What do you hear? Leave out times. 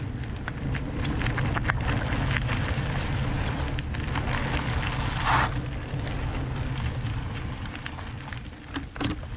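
Electric mountain bike rolling fast down a loose gravel trail: tyres crunching over gravel, with steady wind rumble on the action-camera microphone. A few sharp knocks as the bike rattles over bumps.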